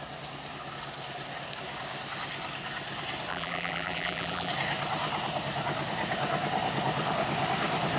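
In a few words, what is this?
diesel locomotive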